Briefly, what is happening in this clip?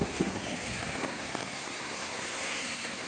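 Heavy rain falling, a steady hiss of water.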